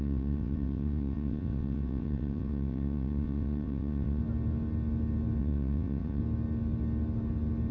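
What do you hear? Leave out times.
Boeing 737-800's CFM56-7B turbofan engines running at climb power after takeoff, heard inside the cabin as a steady low rumble with several steady humming tones.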